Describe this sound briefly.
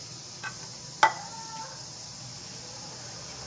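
Metal wire whisk beating a thick batter in a glass dish.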